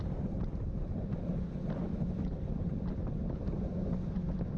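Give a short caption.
Fishing boat running fast on a river: a steady engine drone under rushing water and wind buffeting the microphone.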